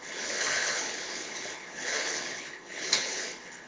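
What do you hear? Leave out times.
Aerosol pipe-freeze spray hissing through a thin tube into a pipe-insulation cup around a 15 mm copper pipe.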